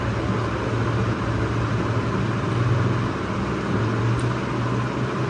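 Steady low hum with an even background hiss, unchanging throughout.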